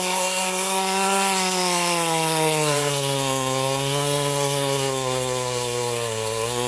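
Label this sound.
chainsaw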